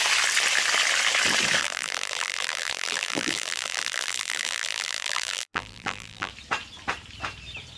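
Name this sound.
chopping and frying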